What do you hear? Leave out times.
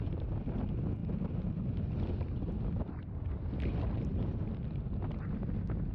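A scooter riding along at road speed, its engine running under heavy wind buffeting on the microphone, with many short gusts.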